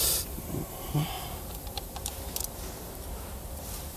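A short breathy hiss right at the start, then a few faint clicks from a socket ratchet with an extension being worked on a fastener, around the middle.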